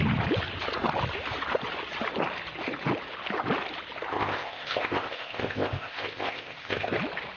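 Muddy water splashing and sloshing in quick, irregular strokes.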